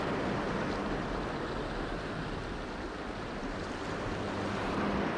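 Steady noise of wind and of sea waves washing against jetty rocks, with wind buffeting the microphone.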